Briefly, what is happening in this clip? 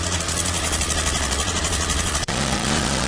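Husqvarna riding lawn mower engine running steadily just after starting on the key with its new starter motor.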